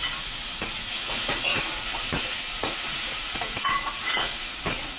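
Onion, garlic and ginger frying in hot oil in a metal kadhai, a steady sizzle. A spatula stirring the mix scrapes and knocks against the pan about eight times.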